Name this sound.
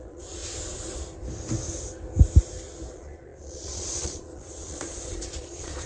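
breathing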